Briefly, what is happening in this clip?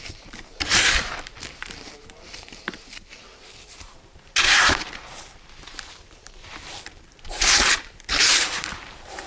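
Baking soda crumble crunching as hands squeeze and press it: a run of crisp crunches with small crackles between.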